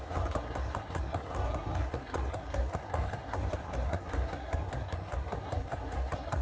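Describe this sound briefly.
Diesel engine of a big-rig pulling tractor running at low speed as the truck is driven up onto a trailer.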